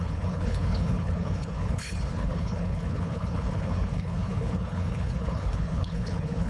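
Battered cempedak deep-frying in a wok of hot oil: a loud, steady sizzle, with a few light clinks of a metal spoon against the glass batter bowl.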